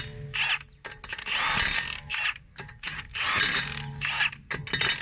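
Cordless impact wrench running wheel bolts into a steel wheel in several bursts, two of them about a second long, with shorter bursts near the start and end.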